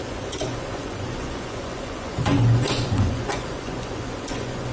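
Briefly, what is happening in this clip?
Handmade steel sliding-bolt door latch being worked by hand.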